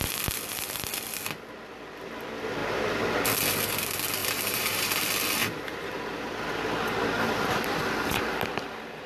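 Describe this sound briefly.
Stick (arc) welding on steel.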